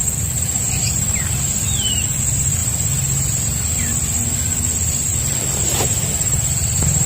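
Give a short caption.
Outdoor insect chorus, a steady high drone in one note, over a faint low rumble, with a few short chirps here and there.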